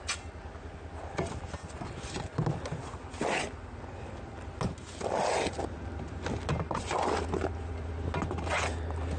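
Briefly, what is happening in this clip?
Steel shovel digging and scraping through a damp mix of sand, ash and dirt in a plastic wheelbarrow. The strokes are irregular: longer gritty swishes broken by a few sharp clicks of the blade.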